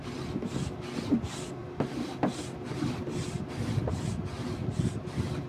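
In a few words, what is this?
sandpaper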